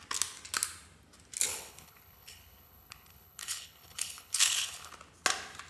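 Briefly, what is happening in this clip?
Plastic toys and cases being opened and handled by hand, with small beads and bits dropping onto slime: irregular plastic clicks, crinkles and taps.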